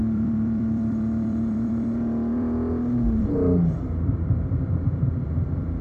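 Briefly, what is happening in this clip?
BMW E46 M3's S54 inline-six through a Supersprint exhaust, driven hard on a winding road.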